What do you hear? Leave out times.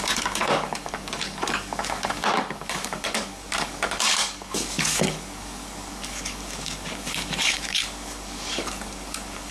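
Screwdriver and hands working on the plastic housing of an old vacuum cleaner while the power cord is removed: irregular clicks, taps and knocks of tool and parts on hard plastic, over a faint steady hum.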